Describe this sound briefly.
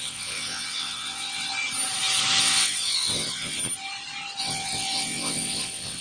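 Electric angle grinder with a sanding disc running against a Vespa scooter's steel body panels, stripping paint and filler.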